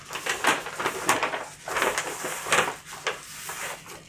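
Rustling and crinkling of a paper envelope and thin plastic gel sheets being handled, as the gels are drawn out of the envelope, in a string of short irregular scrapes.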